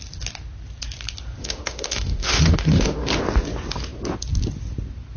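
Foil trading-card pack wrapper crinkling and tearing, with cards being handled; the rustling is densest about two and a half seconds in.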